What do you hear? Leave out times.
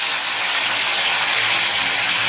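Water poured into a hot pan of fried onion-tomato masala, hissing and sizzling loudly as it hits.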